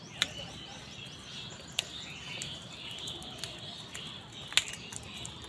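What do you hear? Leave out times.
A flock of house crows feeding at a plastic tub.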